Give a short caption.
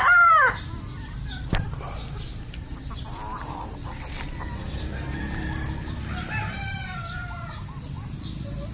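Young gamecock stags, about five months old, crowing.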